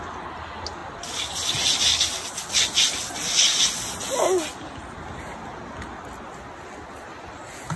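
Knife scraping and cutting at the head of a whole albacore tuna as the eye is dug out: a run of faint rasping scrapes from about a second in until nearly five seconds, then quiet.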